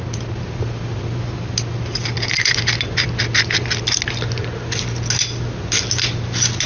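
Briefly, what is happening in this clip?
Steel gear puller parts (jaws, yoke and forcing screw) clinking and jingling as they are handled and turned over in the hands.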